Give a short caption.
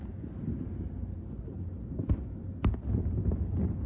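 Aerial fireworks exploding over the water.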